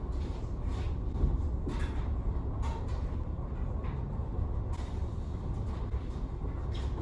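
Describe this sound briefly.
Clothes rustling and brushing in short bursts as they are pulled out of a stacked dryer and handled, over a steady low machine rumble.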